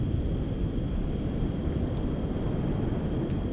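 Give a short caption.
Insects calling.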